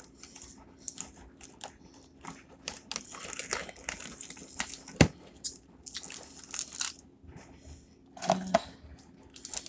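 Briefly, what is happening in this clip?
Spoon scraping sour cream out of a plastic tub and dropping it into a glass mixing bowl: a run of soft, irregular scrapes and taps.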